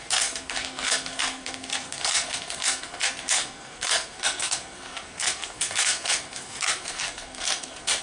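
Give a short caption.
Rapid clicking and clacking of a 3x3x3 Rubik's cube's layers turned in fast bursts with brief pauses during a speedsolve.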